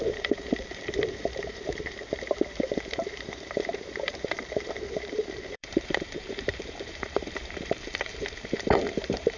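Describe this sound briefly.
Underwater water noise around the camera.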